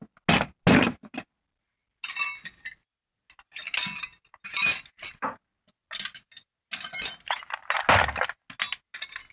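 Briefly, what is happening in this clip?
Steel sockets and wrenches clinking and clattering in a toolbox as a hand rummages through them, in a string of irregular loud clatters.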